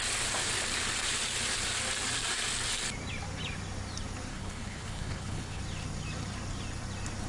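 Gloved hands squishing and turning chicken pieces through a thick masala marinade in a large metal pot: wet squelching and rustling. It cuts off abruptly about two and a half seconds in, leaving a quiet background with a few faint chirps.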